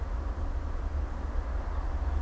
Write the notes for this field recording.
inside of a cabin of a huge spider like construction crane - winds, rustling of leaves, cables, birds